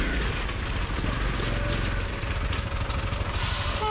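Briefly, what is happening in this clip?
Dual-sport motorcycle (Honda CRF250L, a single-cylinder 250) being ridden off-road, its engine running under a constant low rumble.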